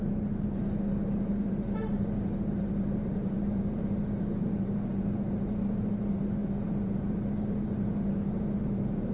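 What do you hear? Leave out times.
City bus running in traffic, heard from inside the passenger cabin: a steady drivetrain hum with road rumble and a few short clicks and knocks.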